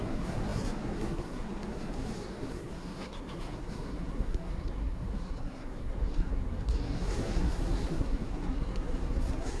lancken-granitz: holunderbaum - the city, the country & me: elder tree
elder tree creaking in the wind
the city, the country & me: march 7, 2013
Amt für das Biosphärenreservat Südost-Rügen, Germany